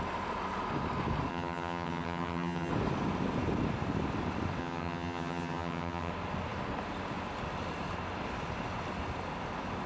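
Caterpillar 325D excavator's C7 diesel engine running under hydraulic work as the arm and bucket move, heard from a distance as a steady rumble that grows louder for a second or two about two and a half seconds in. A faint steady whine sits above it.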